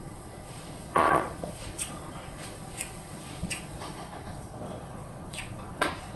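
A glass set down with one sharp knock on a hard countertop about a second in, followed by several short light clicks and taps as food is handled over a ceramic plate.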